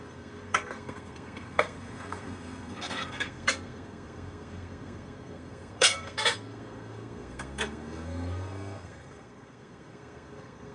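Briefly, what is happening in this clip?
Cut-glass bowls clinking and knocking as they are picked up and set down on one another: a dozen or so sharp clinks.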